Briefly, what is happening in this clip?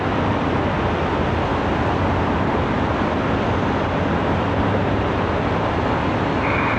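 Steady jet aircraft engine noise at the airport.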